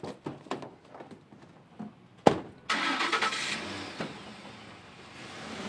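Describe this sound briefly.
Quick running footsteps on pavement.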